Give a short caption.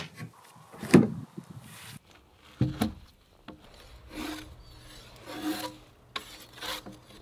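Hand-worked wood being shaved and scraped.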